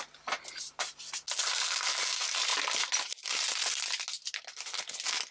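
A foil blind-box bag crinkling and tearing open in the hands, with dense crackles. It starts as softer rustling and grows louder about one and a half seconds in.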